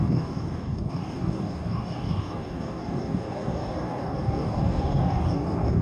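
Boeing 737-800's CFM56 jet engines heard from a distance as a steady rumble while the airliner rolls out on the runway after landing, growing a little louder near the end.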